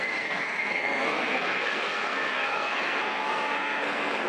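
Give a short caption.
Jet airliner's engines running on the runway, a steady roar with a thin whine that rises slowly in pitch.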